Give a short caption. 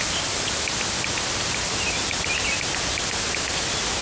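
Outdoor ambience.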